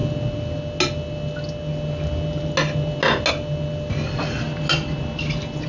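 Metal ladle and pot clinking against each other and the glass baking dish while cooled sugar syrup is poured over a cake: about six sharp clinks in the first five seconds, over a faint steady hum.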